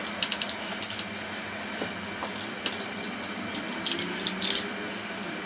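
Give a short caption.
Irregular metal clicks and clinks from an M1 carbine's steel parts being handled and taken apart, the barrel and receiver group lifted from the stock and worked by hand.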